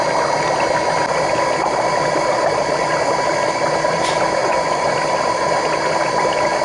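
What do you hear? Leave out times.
Equate electric bubble foot spa running: a steady motor hum under water bubbling and churning around the feet, with many small pops and ticks of bursting bubbles.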